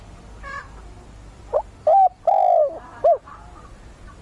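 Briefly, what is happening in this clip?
Spotted dove cooing: two phrases of about four notes each.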